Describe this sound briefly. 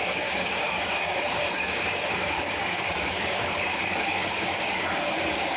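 Horizontal band sawmill running and cutting through a live-edge suar wood log: a steady, loud mechanical din with steady high tones from the blade.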